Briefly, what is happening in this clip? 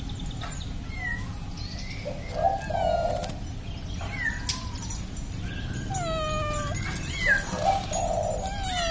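Kittens mewing over and over, a string of short high mews that each fall in pitch.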